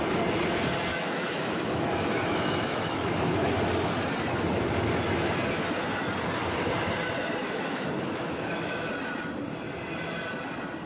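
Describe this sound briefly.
Double-stack intermodal freight cars rolling by on steel rails, wheels clicking over the rail joints with a wavering high wheel squeal over the rumble.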